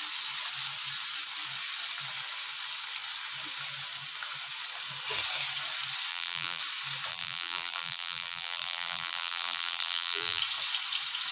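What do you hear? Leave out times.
Masala-coated fish pieces sizzling in hot oil on a tawa griddle.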